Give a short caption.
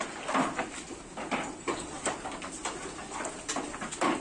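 Sheep moving about on a raised wooden slatted floor, their hooves knocking on the boards now and then.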